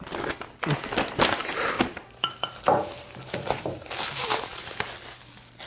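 Packing being unwrapped: kraft paper rustling and crumpling as it is pulled open, then scissors snipping tape and bubble wrap crinkling as it is pulled away, loudest about three and a half seconds in.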